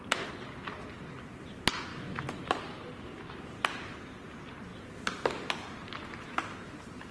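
Baseballs popping into leather gloves during catch practice: about a dozen sharp smacks at irregular intervals, some loud and close, others fainter from farther off, with a cluster a little past the middle.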